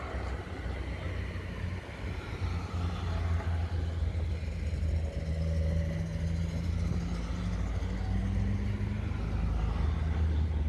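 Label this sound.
car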